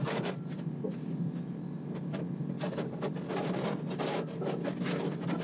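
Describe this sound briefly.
Irregular metallic clatter, scraping and knocks as a steel bandsaw blade is worked off the wheels and pulled out through the table slot.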